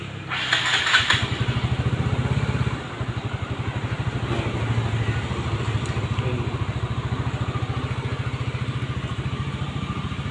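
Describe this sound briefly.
Yamaha Fino scooter engine started with the key.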